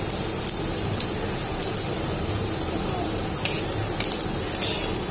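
Whole cumin seeds sizzling steadily in hot oil in a kadai, with scattered crackles: the tempering (phoron) as the seeds fry and darken. A few sharper clicks about four seconds in are a spatula stirring the seeds against the pan.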